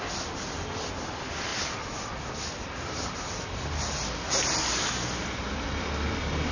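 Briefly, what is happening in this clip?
Rubbing and rustling handling noise on a handheld microphone.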